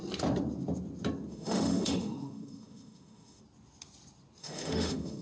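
Ratchet strap webbing sliding and rubbing against itself as it is pulled and wrapped around the strap at a motorcycle fork: a few short scraping pulls, the loudest about one and a half seconds in, with a quieter spell near the end.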